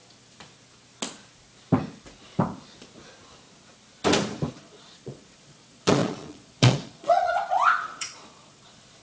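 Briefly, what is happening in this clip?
Irregular thuds and bangs from dunking on a portable basketball hoop: a basketball bouncing, feet landing and hits on the hoop.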